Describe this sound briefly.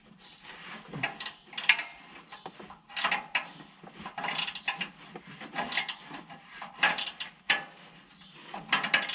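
Hand socket ratchet clicking in rapid runs of strokes, broken by short pauses.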